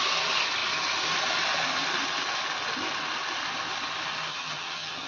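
Buttermilk and gram-flour batter pouring into a wok of hot oil and tempering spices, the oil sizzling with a steady hiss that slowly dies down.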